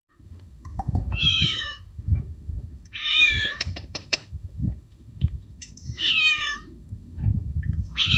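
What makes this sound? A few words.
cat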